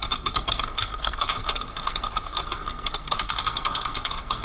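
Computer keyboard being typed on: a quick, irregular run of faint keystrokes as a command is entered.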